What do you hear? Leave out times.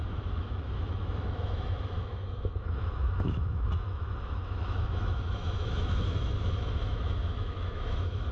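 Wind buffeting an action camera's microphone as a paraglider soars.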